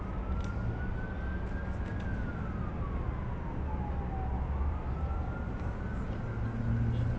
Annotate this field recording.
Houston Cityscape from a terrace at the George R Brown Convention Center.